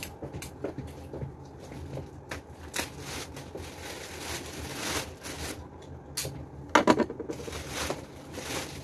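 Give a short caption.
Clear plastic wrap being pulled and crumpled off a fridge, crinkling and crackling irregularly, with a few sharp clicks and knocks.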